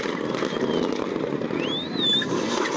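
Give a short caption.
Rally car engines revving hard and accelerating, the pitch climbing in steps through gear changes.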